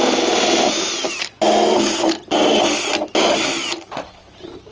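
Cordless drill driving a hole saw through square PVC pipe, in four runs broken by short gaps. It stops about four seconds in.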